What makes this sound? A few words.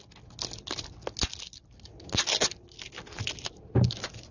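plastic wrapping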